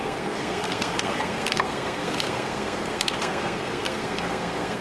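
Chef's knife chopping cold butter into small cubes on a plastic cutting board: a string of irregular sharp taps as the blade strikes the board, over a steady background hum.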